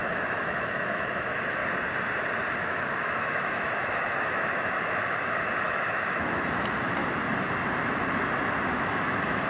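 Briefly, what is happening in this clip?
Integrated gas canister stove burning at full flame, a steady loud hiss under a pot of heating water.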